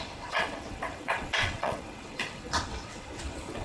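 Light, irregular clicks and taps of a RAM stick being pushed into a motherboard memory slot, with its plastic retaining clips, inside an open PC case; about ten small clicks in four seconds.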